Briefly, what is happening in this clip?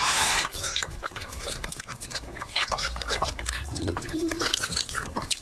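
Close-miked mouth eating sounds: wet chewing and smacking of deep-fried puri with chickpea gravy, full of quick short clicks and wet bursts.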